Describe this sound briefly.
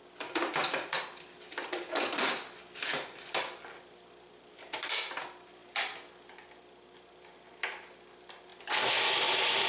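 A few clinks and knocks as the oil bottle and food processor are handled.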